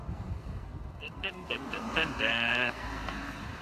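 Outdoor riding noise: wind on the phone's microphone and traffic on the adjacent road, a steady low rumble. A person's voice calls out briefly in the middle.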